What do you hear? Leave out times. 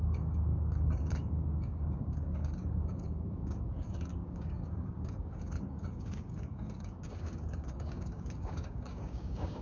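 Light irregular clicks and rustling of a fine bird-trapping net being handled and pegged down by hand, over a low rumble.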